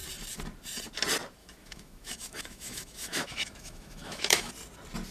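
Steel wool rubbed in short, irregular scratchy strokes along the edge of a spray-painted metal typewriter panel, tidying up a flaky patch of paint; one stroke about four and a half seconds in is sharper than the rest.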